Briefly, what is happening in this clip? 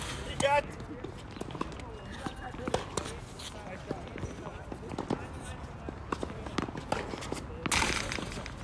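Tennis balls being struck by rackets and bouncing on a hard court during doubles rallies: sharp, irregular pops scattered throughout.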